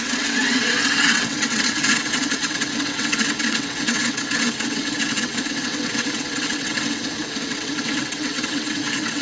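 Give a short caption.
Small metal gear train of an ADF receiver's drum display whirring as it spins freely after being flicked round by hand. The whir starts suddenly and slowly dies away as it coasts.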